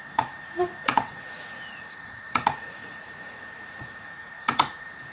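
Computer mouse clicking: a handful of sharp single clicks, two of them in quick pairs, over a faint steady hiss with a thin high tone.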